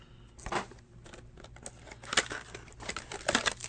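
Clear plastic trading-card pack wrapper crinkling and rustling as packs are torn open and handled, in a few short rustles.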